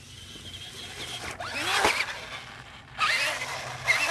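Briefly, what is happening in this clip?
Battery-powered RC truck's electric motor and gears whirring, pitch wavering with the throttle, as it reverses and its tires spin in loose sand, spraying dirt.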